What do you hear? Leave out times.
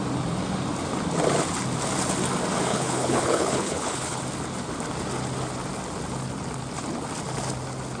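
Boat wake sloshing and splashing against a concrete slipway, over a steady low engine drone from a boat on the water.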